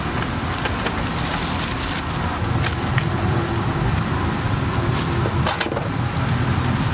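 Paper burger wrappers crinkling and rustling in several short bursts as wrapped burgers are handled, over a steady low rumble.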